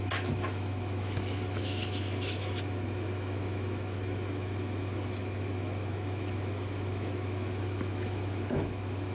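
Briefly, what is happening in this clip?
Handling sounds from gluing up wooden toy parts over a steady low hum.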